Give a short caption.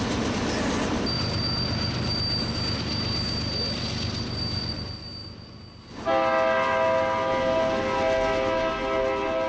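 An approaching train rumbling.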